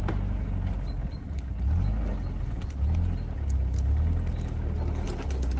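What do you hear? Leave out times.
Engine of a GAZ-69 off-roader working under load as it climbs out of deep mud ruts.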